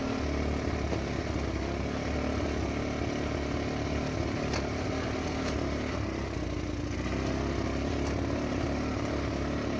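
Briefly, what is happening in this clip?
Off-road vehicle engine running steadily.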